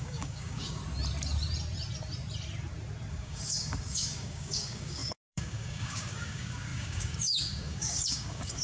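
Short, high-pitched animal calls in two runs of about four, each call falling in pitch, the loudest one about seven seconds in, over a steady low rumble.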